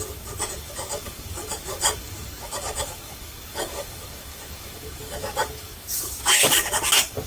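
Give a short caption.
Stainless steel medium #6 Bock nib of a Kilk Camera Laterna fountain pen writing on paper: faint scratching of the pen strokes.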